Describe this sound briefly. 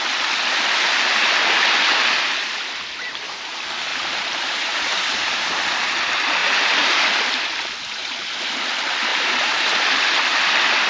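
Baltic Sea waves breaking and washing onto a beach.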